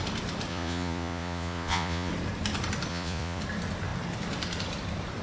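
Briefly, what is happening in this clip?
Female Eurasian blackbird bathing in a shallow water dish: repeated bouts of splashing and wing-fluttering in the water, with a few sharp clicks, over a steady low background rumble.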